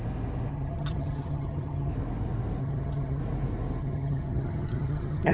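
Car cabin noise: a steady low rumble of the engine and tyres heard from inside a moving car. Half a second before the end the rumble suddenly becomes much louder.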